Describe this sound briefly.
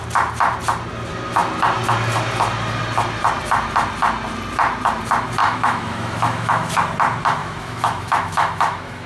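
Kitchen knife shredding cabbage on a wooden cutting board.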